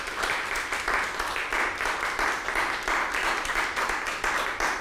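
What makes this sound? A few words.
applause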